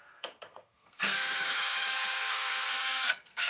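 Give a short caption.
Cordless drill/driver backing out the screws that hold a rack-mounted control shelf.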